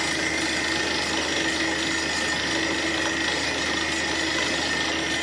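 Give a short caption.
Truck-mounted borewell drilling rig running while it drills: loud, continuous engine and machinery noise.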